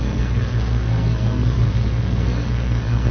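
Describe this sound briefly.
Steady low hum of room tone, with no speech.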